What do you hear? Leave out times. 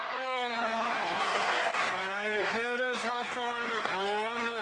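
Football stadium crowd: many voices calling and chattering at once, with applause running through.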